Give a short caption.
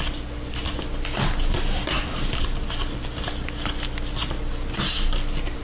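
Panini Contenders football trading cards being flipped through by hand: faint, scattered slides and clicks of card stock as cards are pulled off a stack one at a time, with a low steady hum underneath.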